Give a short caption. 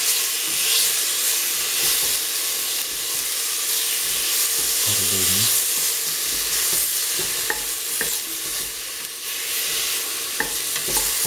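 Duck meat pieces sizzling steadily in hot oil in a steel pan while being stirred, with frequent short clicks and scrapes of the utensil against the metal.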